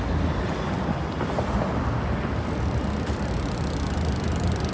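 City street traffic: a steady rumble of passing cars and trucks.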